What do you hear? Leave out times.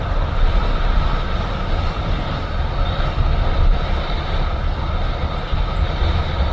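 Wind buffeting and a scooter's engine rumble while riding in traffic, with an emergency siren wailing faintly in the background.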